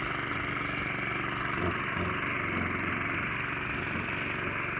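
Champion LMH5629 lawn mower's four-stroke petrol engine running at a steady speed after being cleaned and serviced, keeping running without stalling.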